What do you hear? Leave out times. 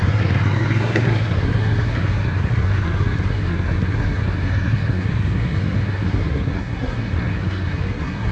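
Honda Rebel motorcycle engine running under way.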